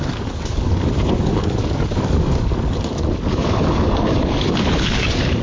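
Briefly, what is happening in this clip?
KTM EXC 300 TBI two-stroke enduro bike engine running under load on a trail, muffled through the action camera and mixed with wind buffeting the microphone.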